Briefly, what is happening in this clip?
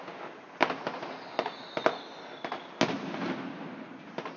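Fireworks display going off at a distance.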